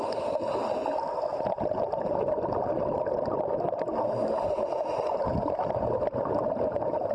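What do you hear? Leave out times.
Underwater recording on a scuba dive: a steady muffled rush.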